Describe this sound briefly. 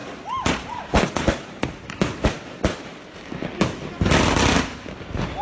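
Klasek Bobr fanned firework cake firing a rapid, uneven barrage of bangs and crackling bursts.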